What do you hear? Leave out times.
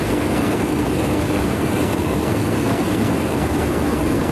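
Union Pacific double-stack intermodal freight train's cars rolling past: a steady loud rumble and clatter of steel wheels on the rails.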